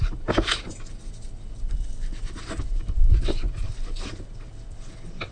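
A knife cuts and scrapes meat off goat rib bones on a cutting board, making a scatter of short scrapes and soft knocks.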